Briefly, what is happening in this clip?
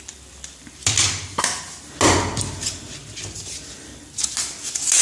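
Packaging being handled: scattered taps and clicks as a small plastic bag and a white earphone packaging tray are picked up and moved about.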